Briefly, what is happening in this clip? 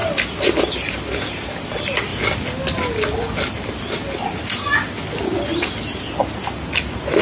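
Eating by hand from steel bowls: fingers squish and mix watery fermented rice and dip into a thin curry, with scattered sharp clicks and wet mouth sounds.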